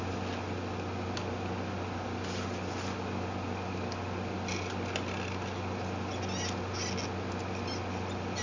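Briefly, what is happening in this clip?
Small clicks, scrapes and short crackles as wires are desoldered from the potentiometers in a guitar's control cavity with a soldering iron, over a steady low hum.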